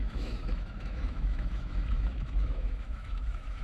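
Mountain bike rolling along a dirt trail, heard from a camera mounted on its handlebars: a steady low rumble of the tyres on the ground and the bars shaking.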